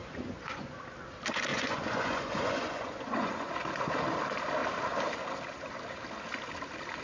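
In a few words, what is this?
water splashing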